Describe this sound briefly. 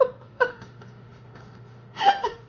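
Women laughing.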